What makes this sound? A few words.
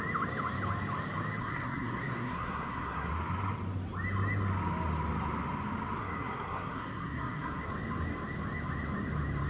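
siren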